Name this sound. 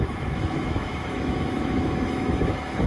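diesel engine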